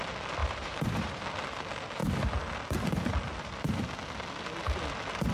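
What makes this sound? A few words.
fireworks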